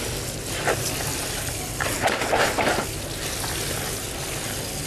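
Water spraying from a PVC-pipe hose nozzle onto a colander full of fresh chillies, a steady hiss. A few short knocks or rustles come about a second in and again between two and three seconds in.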